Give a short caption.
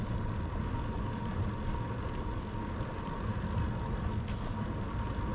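Bicycle rolling downhill: wind rushing over the camera microphone with a steady low rumble of wind and tyre noise on asphalt.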